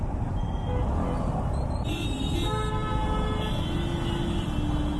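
Vehicle horns honking in heavy traffic, several of different pitches one after another from about half a second in, the brightest around halfway, over a steady low rumble of engine and road noise.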